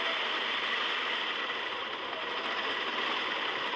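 Small electric motor and gearbox of a wired, motorised metal construction-set model truck running with a steady whir, dipping slightly about two seconds in.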